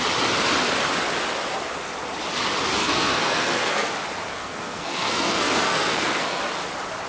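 Wave pool water washing and splashing in the shallows, a steady hiss that swells and fades in surges about every two and a half seconds.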